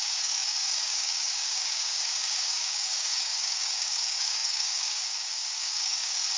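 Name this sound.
hiss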